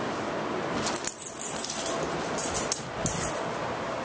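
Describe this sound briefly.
A beagle and a cat play-fighting: scuffling, scratching and clicking as they tussle.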